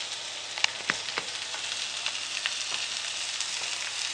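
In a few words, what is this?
frying food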